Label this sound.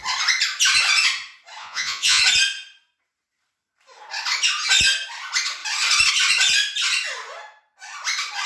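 parrot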